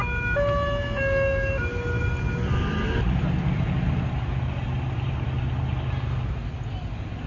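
A short tune of stepped, horn-like notes, mostly falling, which stops about three seconds in. A steady low rumble of classic car engines running in the street follows.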